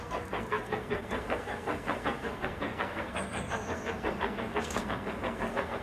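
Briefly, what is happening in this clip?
Steam train running.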